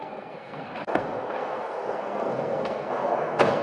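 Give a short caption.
Skateboard wheels rolling steadily, broken by three sharp clacks of the board popping and landing.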